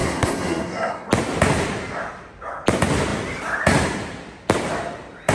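Dragon Fireworks 'Dragon's Crimson Rebirth' 16-shot cake firing aerial shells. It gives a string of sharp bangs, about eight in all, each trailing off in a crackling hiss.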